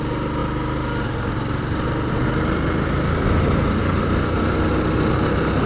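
Motorcycle engine running steadily while the bike is ridden at low speed, growing a little louder partway through.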